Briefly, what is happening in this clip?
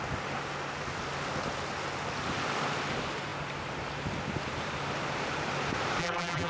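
Small ocean waves breaking and washing on a sandy shore, with wind on the microphone.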